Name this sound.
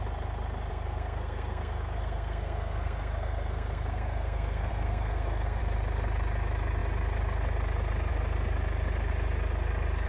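van engine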